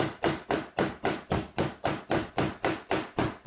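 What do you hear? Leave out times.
Ball-peen hammer peening a copper rivet through a steel strip and leather on an anvil horn, tightening the rivet down.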